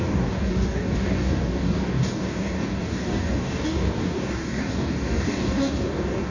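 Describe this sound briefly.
Mixed freight train cars rolling past: a steady, loud rumble of steel wheels on the rails.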